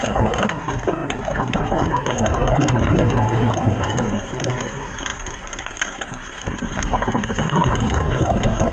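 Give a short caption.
Underwater ambience heard through a camera resting on the seabed: a constant fine crackling.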